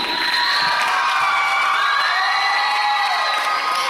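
Audience of teenagers cheering and screaming, many high voices overlapping in long shrieks.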